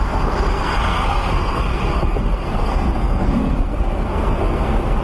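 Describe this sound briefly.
Steady road and wind noise of a car driving, heard from inside the cabin.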